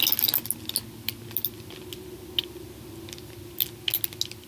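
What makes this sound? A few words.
handling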